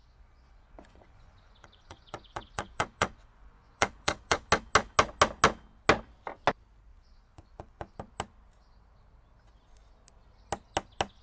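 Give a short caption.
Small hammer driving 3/4-inch frame nails into the wooden bars of a Hoffman beehive brood frame.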